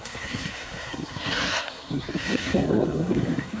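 Wind buffeting a handheld camera's microphone: an uneven low rumble, with a short rustling hiss about midway.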